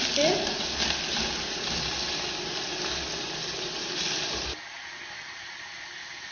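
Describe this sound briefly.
Sliced onions sizzling in hot oil in a stainless steel pot while a wooden spoon stirs them.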